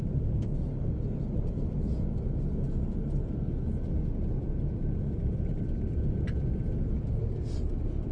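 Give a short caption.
Steady low rumble of a bus's engine and tyres heard from inside the moving bus, with a few faint clicks and rattles.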